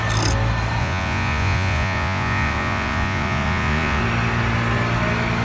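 An engine running steadily at an even pitch, holding one speed throughout.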